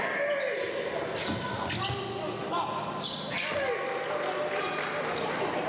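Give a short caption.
Basketball dribbling and bouncing on a hardwood gym floor during a game, with the shouts and chatter of players and spectators echoing in the hall.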